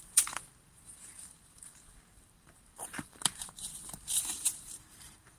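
A leafy plant on a roadside bank being pulled and handled: two sharp snaps near the start, then crackling and rustling of leaves and stems about two and a half to four and a half seconds in. The plant holds firm against the tugging.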